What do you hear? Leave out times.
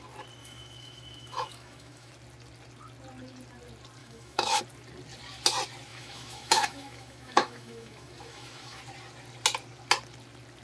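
Thick coconut-milk sauce of ginataang papaya with sardines simmering in a wok.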